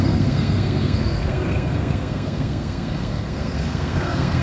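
A distant engine's low rumble, fading over the first few seconds and then holding steady.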